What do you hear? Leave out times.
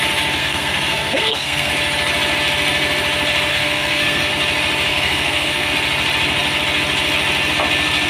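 Wood thickness planer running steadily as red meranti boards are fed through its cutterhead, with two brief sharp knocks.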